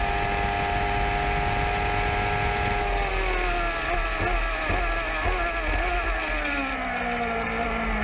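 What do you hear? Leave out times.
Single-seater race car engine heard from the cockpit under full throttle.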